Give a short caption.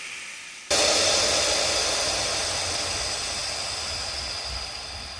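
Air hissing out of a Yamaha V Star 950's rear tire through the valve stem as the valve core is unscrewed.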